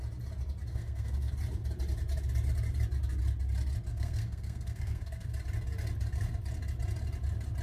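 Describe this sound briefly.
Vehicle engine and road noise heard from inside a vehicle driving slowly away: a loud, steady, deep rumble.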